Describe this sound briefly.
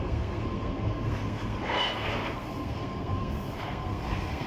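Loaded freight wagons of a long goods train rolling past close by, with a steady rumble and clatter of wheels on the rails.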